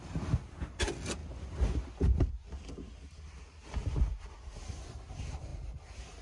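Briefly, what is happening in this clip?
Rustling and a few soft thumps of a thin mattress pad being spread out and smoothed by hand over a wooden bed board.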